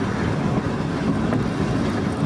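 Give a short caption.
Volk's Electric Railway car running along its narrow-gauge track, with a steady rumble of wheels on rail.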